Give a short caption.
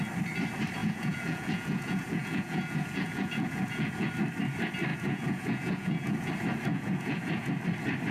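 Steam train passing at speed.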